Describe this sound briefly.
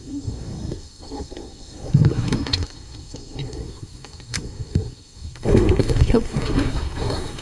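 Irregular knocks, clicks and rustling from an angler handling gear and moving in a plastic fishing kayak.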